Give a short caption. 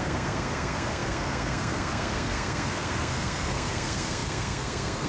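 Waterfall with a steady, even rushing noise of falling and cascading water, with no letup.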